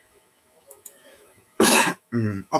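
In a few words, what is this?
cough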